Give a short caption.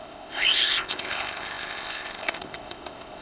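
Spinning reel's drag clicking rapidly as a hooked fish runs and pulls line off.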